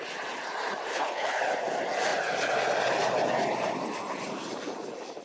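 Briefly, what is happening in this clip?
Pilatus PC-12's single PT6A turboprop engine and propeller passing close on landing approach.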